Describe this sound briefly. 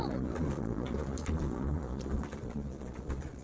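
Close thunder with rain falling.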